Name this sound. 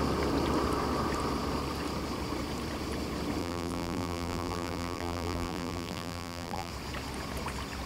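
sea water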